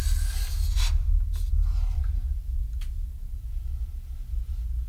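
A Ouija-board planchette scraping briefly across the board in the first second, then a few faint clicks, over a low steady rumble that is the loudest sound throughout.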